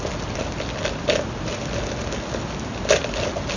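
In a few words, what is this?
packaging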